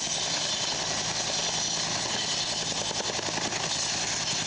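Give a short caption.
Turboshaft helicopters running close by, a Bell UH-1D and a Eurocopter EC 135: loud, steady rotor and turbine noise.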